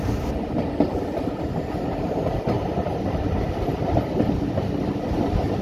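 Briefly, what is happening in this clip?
Class 25 diesel locomotive D7612 hauling its train at steady speed, the wheels clicking over the rail joints over a continuous low rumble.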